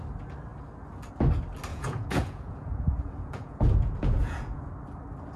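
Dry-tooling ice tools and crampons knocking and scraping against holds on a climbing wall during a dynamic move: a series of short knocks and thuds, the loudest about three and a half seconds in.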